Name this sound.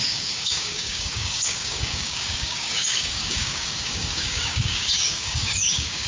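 birds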